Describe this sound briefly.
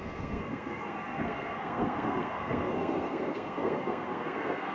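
Embraer KC-390's two IAE V2500 turbofan engines at taxi power as the aircraft rolls toward the microphone.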